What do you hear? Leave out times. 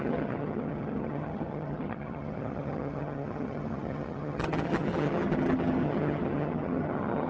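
Large aerial firework shells bursting, heard from several hundred metres away.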